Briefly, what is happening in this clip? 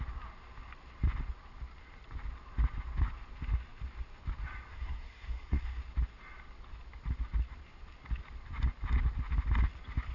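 Bike wheels jolting over a rough, stony track, with frequent low knocks and rattles from the mount and a rumble of wind on the microphone.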